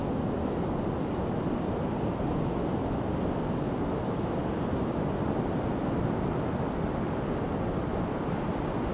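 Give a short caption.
Pacific surf breaking and washing up a sandy beach in a steady rush of noise, with wind rumbling on the microphone.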